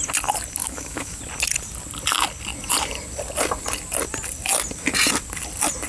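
Close-up eating sounds: a man biting and chewing spicy chicken-feet salad and fresh vegetables, with crisp crunches and mouth clicks at irregular intervals.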